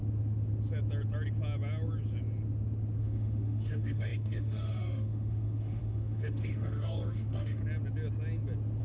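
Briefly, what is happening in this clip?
Steady low drone of a Dodge pickup's engine and road noise inside the cab while driving, with short bits of speech coming and going over it.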